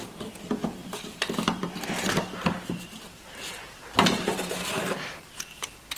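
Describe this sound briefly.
Pliers and a steel return spring clicking, clinking and scraping against a rear drum brake shoe as the spring is worked onto the shoe.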